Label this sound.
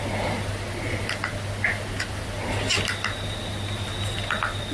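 remote control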